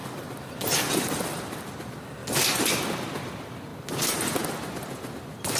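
Someone bouncing steadily on a gym trampoline mat: four landings, each a short burst of mat and spring noise, about every 1.6 seconds.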